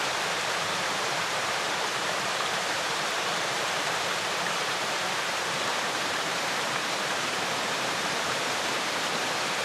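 Mountain stream running over rocks: a steady, even rushing of water.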